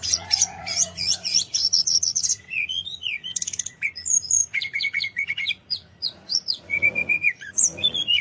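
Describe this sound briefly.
Hill blue flycatcher (tledekan gunung) singing: long runs of varied, rapid warbling phrases and high trills, broken by short pauses.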